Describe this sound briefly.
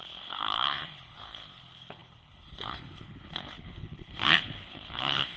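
Dirt bike engine heard from a distance, revving up and falling off again and again as it rides the track.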